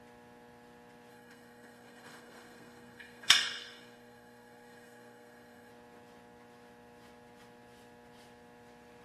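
Steady electrical hum, with one sharp knock about three and a half seconds in and a few faint light handling clicks.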